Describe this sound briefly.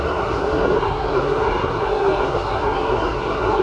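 Regional train running steadily along the line, heard from inside its rear driver's cab: a constant low rumble with a steady hum over it.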